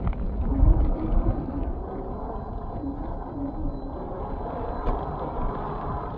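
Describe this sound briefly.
A 1/10-scale RC crawler's 540 brushed motor and gear drive whining as it crawls over rock and gravel, slowed to half speed so the whine is pitched low and rises and falls with the throttle.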